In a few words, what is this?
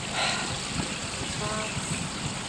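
ambient noise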